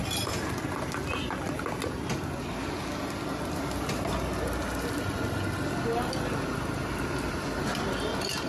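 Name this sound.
cooking griddle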